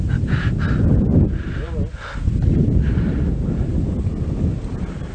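Wind noise on the camera microphone at a high exposed viewpoint: a low rumble that rises and falls, with faint voices over it.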